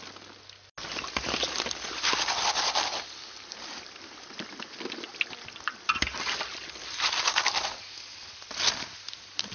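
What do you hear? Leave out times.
Hot oil sizzling and crackling in a wok as deep-fried chicken legs are scooped out with a wire-mesh skimmer, oil dripping back into the pan.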